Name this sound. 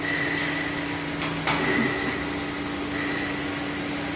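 machine hum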